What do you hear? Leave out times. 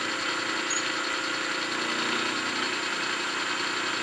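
Vertical milling machine running with an end mill cutting metal, taking light side passes along the edge of a cam part. A steady spindle hum mixes with continuous cutting noise.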